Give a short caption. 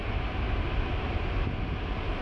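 The four GEnx-2B turbofans of a Boeing 747-8 freighter running at high power as it rolls along the runway: a steady jet rushing noise that grows louder as the aircraft nears, with low wind buffeting on the microphone.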